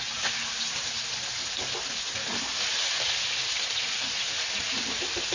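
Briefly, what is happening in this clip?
Oil sizzling steadily in a frying pan as small whole marinated birds fry, with scattered small crackles over the hiss.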